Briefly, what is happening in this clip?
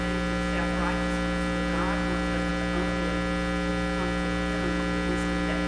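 Steady electrical mains hum on the sound system, with a person's voice faint and distant, speaking off-microphone.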